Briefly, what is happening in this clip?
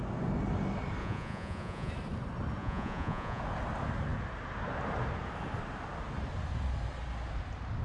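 City street traffic: cars running steadily along a multi-lane road, tyre and engine noise, with wind rumbling on the microphone.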